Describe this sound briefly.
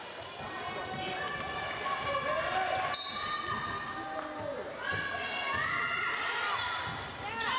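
Volleyball game in an echoing gymnasium.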